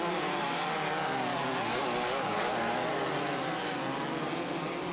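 Several Volkswagen-based off-road race buggies running hard together, their engine notes overlapping and rising and falling in pitch as they rev.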